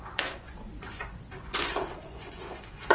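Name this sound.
Lego bricks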